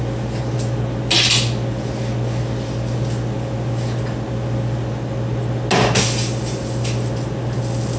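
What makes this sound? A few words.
water tap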